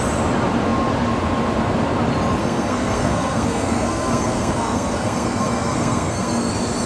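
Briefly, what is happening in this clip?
Steady rumble and hum of Tokaido Shinkansen trains at a station platform, with thin high squealing notes that come and go over it.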